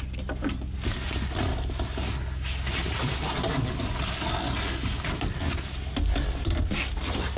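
Corrugated plastic insulation-blowing hose being pulled and handled, with irregular rustling, scraping and light knocks over a steady low hum.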